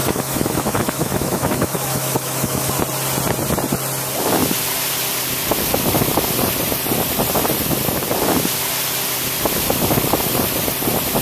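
Outboard-powered river boat running under way: a steady low engine hum whose tone changes about four seconds in, with wind buffeting the microphone and water rushing past the hull.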